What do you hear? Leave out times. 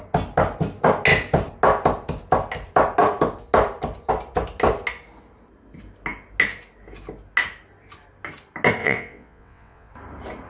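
Wooden pestle pounding in a wooden mortar, crushing pieces into a paste.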